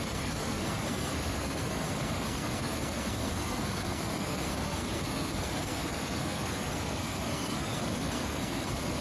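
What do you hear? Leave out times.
The Rhine Falls' water rushing in a loud, steady wash of noise.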